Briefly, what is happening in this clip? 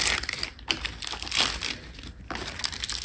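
Clear plastic packaging crinkling and rustling in short, irregular crackles as a wrapped action figure is handled and lifted out of its box tray.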